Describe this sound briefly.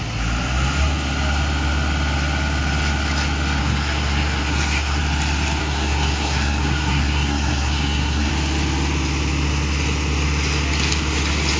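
An engine running steadily with a low hum.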